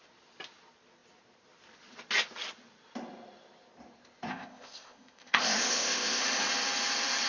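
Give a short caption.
Handheld power driver motor whirring as it backs out the screw at the bottom of the fan's grille.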